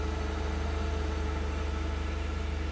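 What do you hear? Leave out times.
Ford 2.5L LPG four-cylinder forklift engine, fitted with a balancer, idling steadily and evenly.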